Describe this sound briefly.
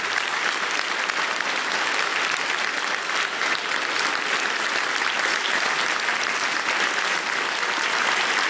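Audience applauding: a long, even round of many hands clapping.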